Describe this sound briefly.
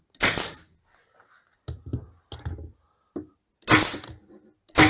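An 18-gauge narrow-crown stapler firing staples into a wooden cabinet frame again and again.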